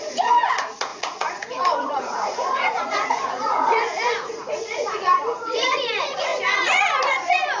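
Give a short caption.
Several children talking and calling out over one another.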